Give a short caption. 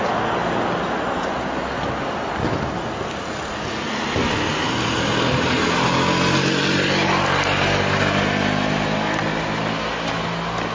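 Road vehicles passing close by.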